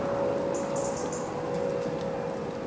London Borough of Lewisham, Greater London, UK - Foxes, Ice Cream jingles, Jays, Planes and Rain
The edge of Hither Green Cemetery. Rainy South London evening.